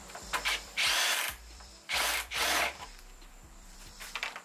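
Cordless drill spinning in three short bursts as it backs out the headlight's mounting bolts, with a few light clicks between.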